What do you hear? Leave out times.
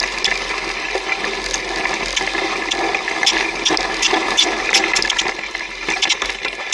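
Mountain bike ridden over a rough, wet track, heard from a camera mounted on the bike: a steady rolling noise with frequent sharp rattles and knocks as it goes over bumps.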